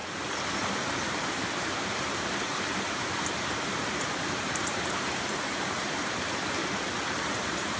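Shallow rocky stream running over stones and small cascades: a steady rush of water that cuts off abruptly just before the end.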